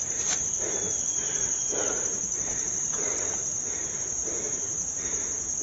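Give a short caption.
A steady, high-pitched trill of insects in the woods, over the quieter rolling and rattling of a mountain bike on a dirt trail.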